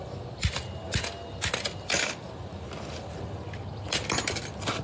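Claw hammer striking a camera on pavement: four sharp blows about half a second apart, a pause, then a quicker run of blows near the end.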